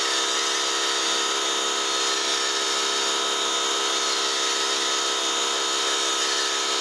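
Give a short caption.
Pressure washer running steadily, its motor whining with a constant tone while a foam cannon hisses out soap foam onto a car.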